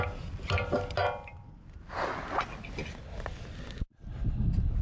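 Sharp metallic clanks with brief ringing: about four in quick succession, then softer knocks and rattles. This is steel sawmill frame parts being handled, with a bracket knob being fastened by hand.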